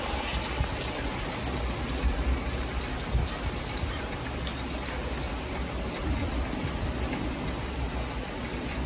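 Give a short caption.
Rain pattering on a car windshield over the steady hiss of tyres on a wet freeway, heard from inside the car, with scattered sharp taps of drops.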